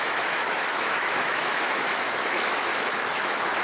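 An audience clapping steadily: sustained applause from a seated crowd.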